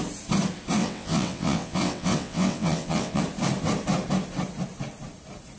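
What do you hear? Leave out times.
USATC S160 2-8-0 steam locomotive getting under way.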